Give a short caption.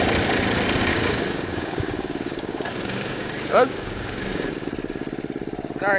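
Small go-kart engine running and revving while the live-axle kart spins donuts on pavement, with its tyres scrubbing and dragging.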